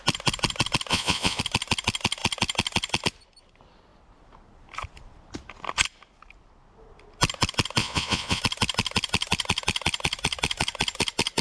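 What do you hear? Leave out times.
M17 gas blowback airsoft pistol fired rapidly.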